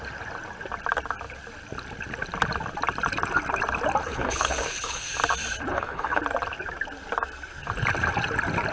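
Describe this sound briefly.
Underwater sound picked up by a camera: crackling, bubbling water noise.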